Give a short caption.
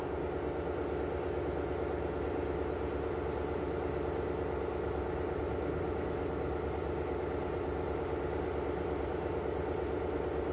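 Amtrak diesel locomotive idling steadily at a standstill: a constant low engine hum with a steady droning tone above it.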